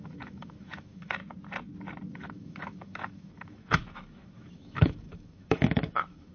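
Screwdriver backing a screw out of an air rifle's wooden stock, giving a run of small quick clicks, then several sharp clacks as the wooden stock is worked off the metal receiver.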